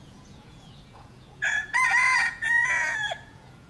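A rooster crowing once, a loud cock-a-doodle-doo in three joined parts starting about one and a half seconds in and lasting nearly two seconds.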